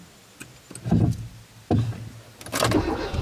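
Car interior with several short clicks and knocks as the driver works the controls to start the car. A low hum sets in partway through, and a louder low rumble comes right at the end as the engine catches.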